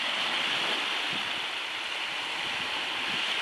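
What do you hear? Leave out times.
Small waves washing onto a sandy beach in shallow water.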